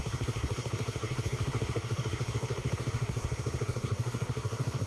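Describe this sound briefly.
A steady low rumble of a waterfall pouring into its plunge pool.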